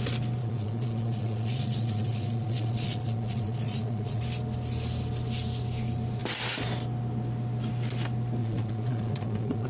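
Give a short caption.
Hens clucking in a nest box.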